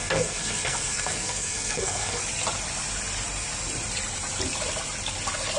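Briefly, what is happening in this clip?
Kitchen tap running and splashing over mud crabs being rinsed in a plastic basin in a steel sink, with a few sharp knocks along the way.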